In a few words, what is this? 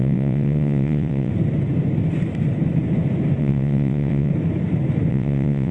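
jet engine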